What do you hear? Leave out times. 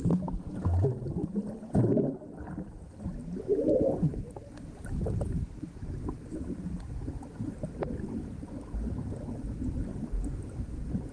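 Muffled underwater sound from a submerged camera: a low, uneven rumble and gurgling of water moving around it, with a few faint clicks.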